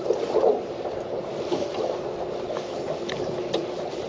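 Steady wash of water and wind around a small fishing boat, with a few short knocks and rustles as a caught snapper is lifted aboard on the line; the loudest knock comes about half a second in.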